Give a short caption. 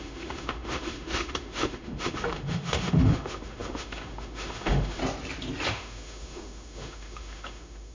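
A plastic bag crinkling as baking soda is shaken out of it into a tray of hot water, with scattered clicks and knocks.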